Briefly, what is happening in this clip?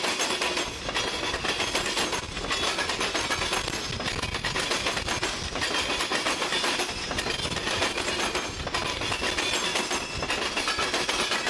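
Covered hopper cars of a freight grain train rolling past: a steady loud rumble of steel wheels on rail, with regular clicks as the wheels cross rail joints.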